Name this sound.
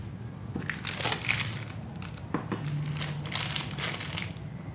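piping bag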